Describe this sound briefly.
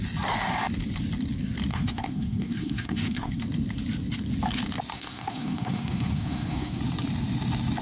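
Trout, onion and mushrooms frying in butter in a small nonstick skillet on a canister backpacking stove: a faint, steady sizzle with a few light clicks of tongs against the pan.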